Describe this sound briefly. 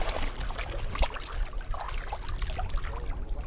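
Water splashing and sloshing around a large striped bass as it is lowered into the water for release.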